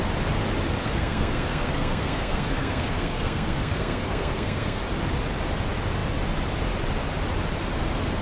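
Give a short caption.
Steady, even hiss of television static, like a set tuned to no channel.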